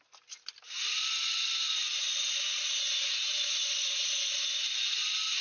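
Steel angle iron being ground on a stand-mounted grinder: a steady grinding hiss of metal on the abrasive. It starts about a second in and cuts off just before the end, after a few light clicks of the metal being handled.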